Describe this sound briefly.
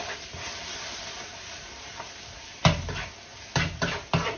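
Eggs sizzling in hot oil in a non-stick wok while a spatula stirs and breaks them up into scrambled egg, with many sharp taps and scrapes of the spatula against the pan.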